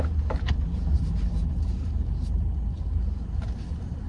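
Car running, heard from inside the cabin as a low steady rumble, with a few faint light ticks about half a second and half a second in.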